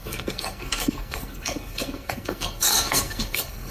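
Eating at a table: chewing and mouth noises with scattered small clicks of chopsticks against a bowl, and one brief louder scrape or rustle about two and a half seconds in.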